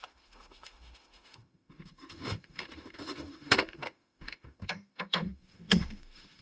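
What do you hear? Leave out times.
Chainsaw chain and Alaskan chainsaw mill parts being handled: scattered metal clicks, rattles and scrapes.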